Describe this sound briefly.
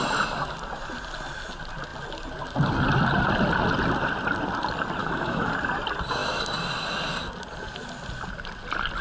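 Scuba diver breathing through a regulator underwater.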